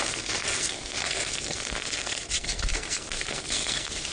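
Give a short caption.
Hands crushing and crumbling blocks of dyed gym chalk into powder: a continuous dry crunching and crumbling, with several sharp cracks as chunks snap apart.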